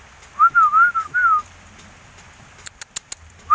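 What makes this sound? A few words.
bulbul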